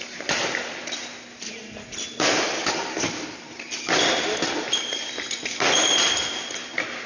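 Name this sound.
badminton racket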